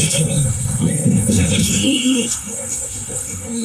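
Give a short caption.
Stone roller rubbed back and forth over a flat grinding stone (sil-batta), wet-grinding spice paste.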